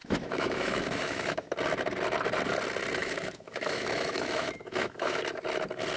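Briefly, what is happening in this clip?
A drill press running, its twist bit boring into a handle block of paper towels cast in resin.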